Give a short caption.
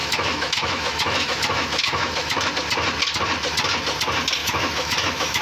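Belt-driven stone flour mill (chakki) grinding wheat, a steady hum, powered by an old single-cylinder Ruston Hornsby diesel engine.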